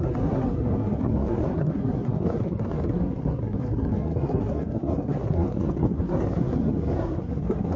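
Strong wind buffeting the camera's microphone in a steady, gusting rush.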